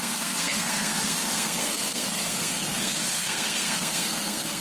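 Steady hiss of a jet of water spraying from a Water Saber cleaning wand into a small residential boiler, washing out soot and carbon deposits.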